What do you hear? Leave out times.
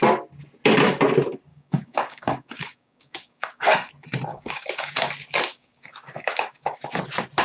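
Hands handling and opening a sealed trading-card box: irregular knocks and thunks of the box on a glass counter, mixed with scraping and the crinkle of wrapping.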